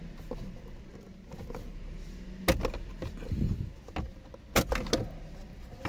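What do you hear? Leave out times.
Plastic instrument-cluster hood of a Toyota RAV4 being worked loose and pulled off by hand: several sharp clicks and knocks as its clips give and the trim strikes the dash, with softer rubbing of plastic between them.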